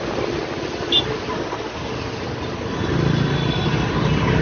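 Motor scooter riding through busy town traffic: steady engine and road noise, with a brief high chirp about half a second in and the engine hum growing louder from about two and a half seconds in.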